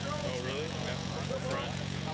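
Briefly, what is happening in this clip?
Ultra4 off-road race car's engine running at idle.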